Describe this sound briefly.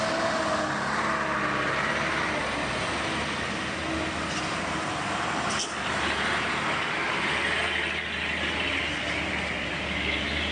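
Heavy diesel traffic on a steep hill road: a big bus and trucks running past, their engine note drifting up and down over heavy tyre and road noise.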